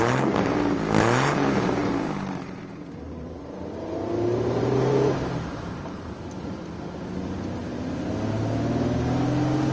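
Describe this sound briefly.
Bentley 4¼ Litre six-cylinder engine idling and being blipped on the throttle.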